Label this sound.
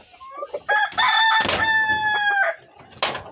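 rooster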